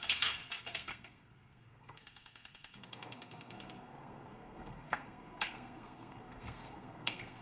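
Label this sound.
gas stove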